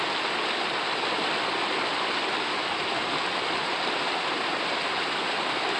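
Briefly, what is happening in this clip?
Flowing river water: a steady, even rush with no breaks or distinct events.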